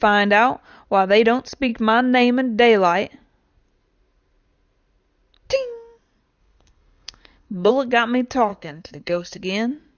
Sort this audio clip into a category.
Speech > Solo speech